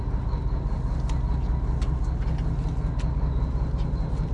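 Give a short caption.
A fishing boat's engine runs at a steady, low drone, with a few sharp clicks and knocks from gear on board.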